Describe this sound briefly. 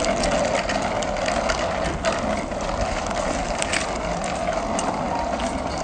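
Child's bicycle with plastic stabiliser wheels rolling over rough tarmac: a steady rolling whirr with scattered clicks and rattles.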